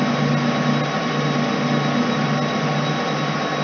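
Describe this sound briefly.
Colchester lathe running steadily at speed while a tool cuts the edge of a 16 gauge galvanized steel sheet, held only by a pressure turning tool against the chuck, into a disc.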